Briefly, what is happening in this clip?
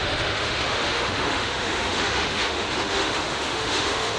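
Boeing 737 BBJ2's twin CFM56-7 turbofan engines producing steady jet noise with a deep rumble as the airliner flies by on landing approach with its gear down.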